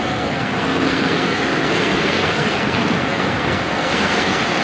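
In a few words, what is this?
sea waves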